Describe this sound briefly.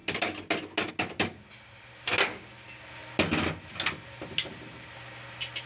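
Hammer blows on a car's sheet-steel floor pan during rust patching.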